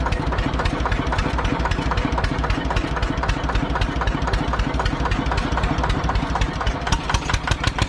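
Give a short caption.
Turbocharged single-cylinder tractor diesel engine running with a rapid, even firing beat.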